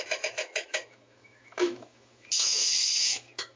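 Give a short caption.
Washing machine motor driving the transmission pulley by belt in the wash direction.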